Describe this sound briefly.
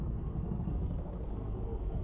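Wind buffeting the microphone as a heavy low rumble, with indistinct voices of people nearby and a steady mid-pitched hum underneath.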